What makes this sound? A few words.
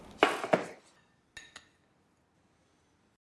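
oven timer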